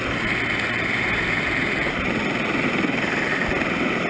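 Rescue helicopter hovering low overhead: steady, loud rotor and engine noise.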